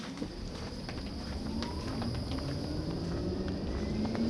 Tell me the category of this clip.
Soundscapes > Urban